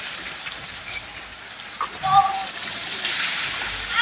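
Steady hiss of water spraying and splashing from a pool's water-play structure, with a short call from a voice about two seconds in.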